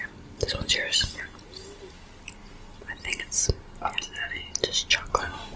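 Close-miked chewing of donut, with many small sharp mouth clicks, and soft whispering at a few points.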